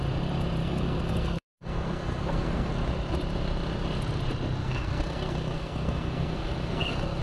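Honda CG125 motorcycle's single-cylinder four-stroke engine running steadily while riding, with wind rush on the microphone. The sound cuts out for a moment about one and a half seconds in.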